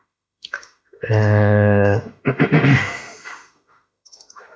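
A man's voice holds a steady hesitation sound, an 'ehh', about a second in, followed by a breathy, noisy sound. A few soft computer mouse clicks come near the start and near the end.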